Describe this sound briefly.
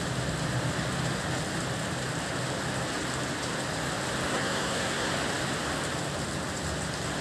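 Heavy rain pouring steadily onto the road and pavement.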